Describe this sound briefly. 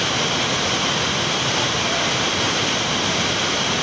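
Waterfall: the steady rush of falling water.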